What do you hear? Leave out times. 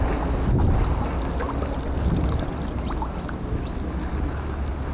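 Feeder rod and spinning reel being handled, over a low steady wind rumble on the microphone.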